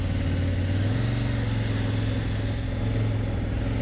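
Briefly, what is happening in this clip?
KTM 1190 Adventure's V-twin engine running at low road speed, heard from the bike itself, with small rises and falls in engine speed.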